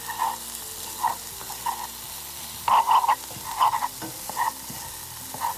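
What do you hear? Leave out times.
Diced chicken and onions sizzling in a frying pan while a spatula stirs and scrapes them across the pan, in irregular strokes over a steady sizzle.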